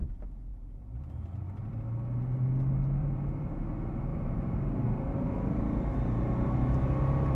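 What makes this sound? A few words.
car engine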